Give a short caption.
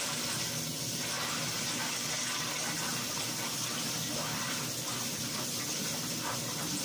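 Kitchen faucet running steadily into the sink as frozen cooked shrimp are rinsed under it to thaw.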